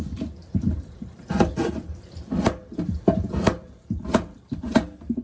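Kitchen knife cutting raw potatoes into chunks on a cutting board: a series of irregular knocks as the blade goes through the potato and strikes the board.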